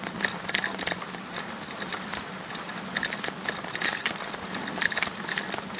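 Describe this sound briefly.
Bicycle rolling across a wooden plank bridge deck: irregular clicks and rattles as the tyres cross the boards, over a steady rolling hum.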